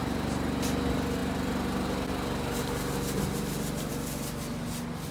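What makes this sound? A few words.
street traffic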